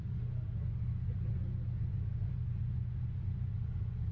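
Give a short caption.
Honda K20A2 inline-four engine idling on a chassis dyno just after a power pull.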